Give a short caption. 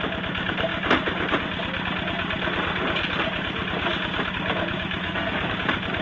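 A small engine running steadily at idle-like speed, a constant hum throughout, with faint voices in the background.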